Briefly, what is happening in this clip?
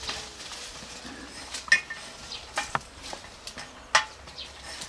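Irregular sharp metallic clicks and clanks from long-handled hedge shears and an aluminium ladder being handled and climbed.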